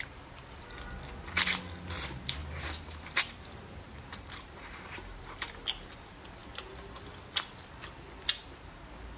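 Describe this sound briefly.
Close-miked eating sounds: sweet potato glass noodles slurped and chewed, with many wet mouth clicks and smacks throughout.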